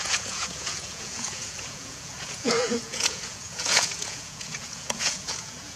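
Outdoor background with indistinct voices and a few short, sharp rustling or tapping noises scattered through it. One brief voiced sound, gliding in pitch, comes near the middle and is the loudest moment.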